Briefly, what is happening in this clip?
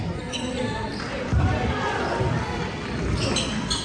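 A basketball bouncing on a hardwood gym floor during a game, with scattered voices of players and spectators echoing in the gym.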